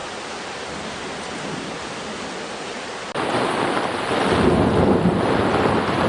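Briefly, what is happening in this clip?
Steady rain falling.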